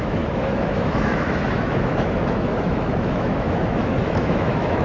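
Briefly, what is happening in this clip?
Wheels of hard-shell suitcases rolling over a tiled floor: a steady, even rumble.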